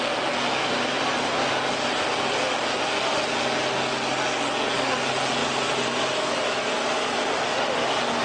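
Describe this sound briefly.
Red International Harvester tractor's engine running loud and steady under full load as it pulls the weight-transfer sled in a stock-class tractor pull.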